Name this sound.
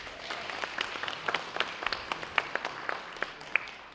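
audience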